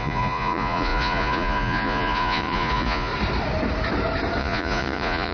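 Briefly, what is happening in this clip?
New York City Subway R143 train pulling out and passing close by. Its motor whine rises and falls again and again over a steady high tone, with wheels clicking over the rail joints.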